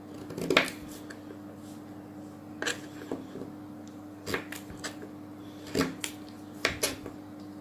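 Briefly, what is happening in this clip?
Kitchen knife cutting peeled broccoli stems on a plastic cutting board: irregular sharp knocks of the blade meeting the board, some single and some in quick runs of a few, over a steady low hum.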